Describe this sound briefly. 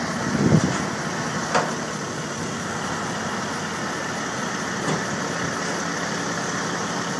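Highway traffic passing close by.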